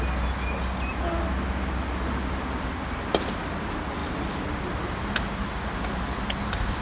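Croquet mallet striking a ball with a sharp click about three seconds in, followed by several more short clicks of the balls, the loudest near the end, over a steady low outdoor background.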